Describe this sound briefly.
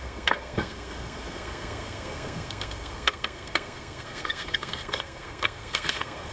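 Kitchen knife cutting through peeled tromboncino squash onto a wooden chopping board.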